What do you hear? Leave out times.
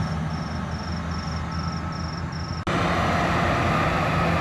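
Caterpillar 777 haul truck's big diesel engine running as the truck drives past, a steady low drone with tyre and road noise.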